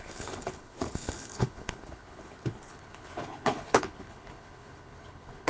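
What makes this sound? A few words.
plastic toy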